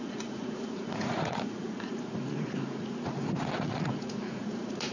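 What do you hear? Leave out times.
Kitten gnawing a raw turkey bone: wet chewing and tearing at the meat.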